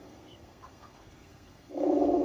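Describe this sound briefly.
Phone ringing faintly.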